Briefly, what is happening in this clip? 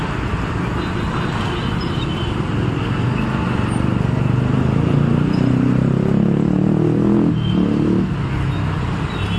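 City street traffic.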